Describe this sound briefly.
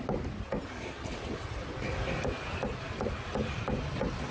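Cleaver chopping grilled meat on a chopping board.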